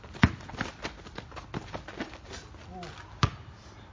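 A basketball bouncing on an asphalt driveway during play: a few sharp thuds, the loudest about half a second in and another at about three and a half seconds, with lighter footsteps and a brief voice between them.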